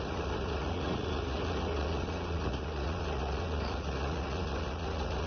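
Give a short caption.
City bus engine running steadily under cabin and road noise, heard from the driver's position on a wet street.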